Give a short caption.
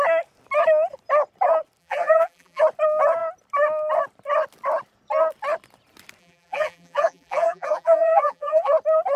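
Beagles baying in quick runs of short bays, some drawn out longer.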